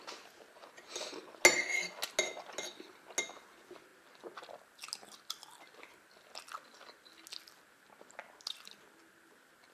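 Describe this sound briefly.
Chewing pancakes, with a metal teaspoon clinking and scraping in a ceramic saucer of strawberry jam.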